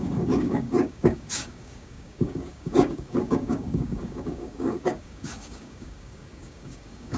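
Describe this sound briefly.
Pen nib scratching on paper while Chinese characters are written by hand.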